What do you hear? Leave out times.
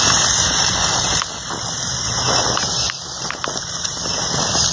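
Two Lego Technic buggy motors whining at high pitch, driving the RC snowmobile's plastic tracks through snow, with many irregular sharp clicks.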